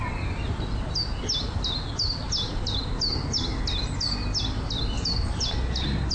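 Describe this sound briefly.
A songbird singing two fast runs of high, downward-sweeping notes, with other scattered bird calls in between, over a steady low rumble.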